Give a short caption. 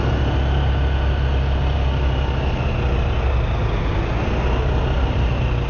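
Steady road traffic and engine noise, with a low engine hum throughout.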